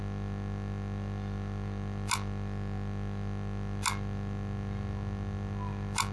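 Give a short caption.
Five short, sharp computer-mouse clicks at uneven spacing.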